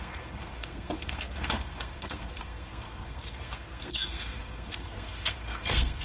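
Small metal clicks and rattles of a shed door's latch handle being fitted and handled, then one loud thump near the end.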